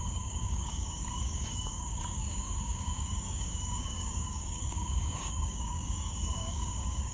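Steady chorus of insects: several unbroken high-pitched drones layered together, over a low steady rumble.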